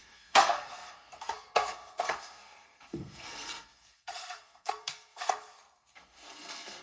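Metal taping knife working all-purpose joint compound: short scrapes and knocks as the blade is loaded and scraped on the mud pan and drawn across the drywall joint, about seven strokes roughly a second apart.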